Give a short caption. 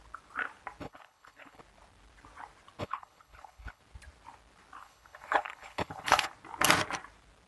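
Hard ice cubes made of tap water being bitten and chewed.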